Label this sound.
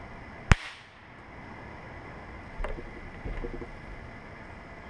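firecracker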